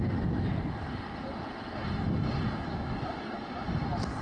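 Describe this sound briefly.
LMS Royal Scot class steam locomotive standing at the platform, simmering: a steady rumble and hiss that swells louder several times.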